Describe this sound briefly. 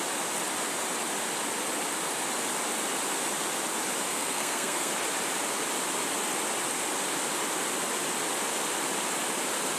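A river in flood rushing over rock slabs in shallow rapids: a steady, even sound of white water, unbroken throughout.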